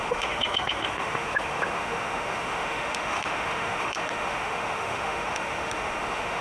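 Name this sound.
bald eagle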